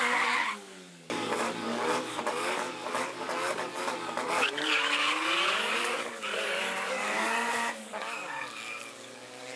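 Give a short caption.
Engines of two Nissan 1400 pickups revving hard through burnouts at the drag strip start line, with tyres squealing and spinning.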